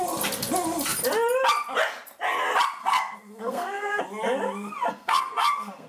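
Dogs whining over and over in wavering, pitched whines, with a few short sharp cries, excited by an opossum at their water dish.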